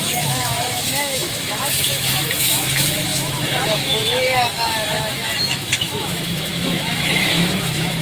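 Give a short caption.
Busy street ambience: steady traffic noise with car horns sounding now and then, and people talking in the background. Short clicks and scrapes from a metal spatula working egg on a steel griddle.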